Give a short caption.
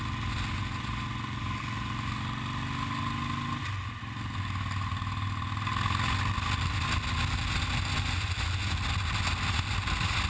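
Cruiser motorcycle engine running at low road speed, its pitch rising slowly and dropping back a few times as it accelerates and shifts gears.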